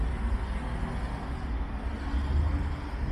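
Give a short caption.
City road traffic.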